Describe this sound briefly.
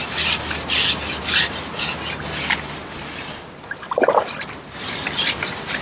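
Rubbing and scraping of pole-fishing tackle being handled close to the microphone.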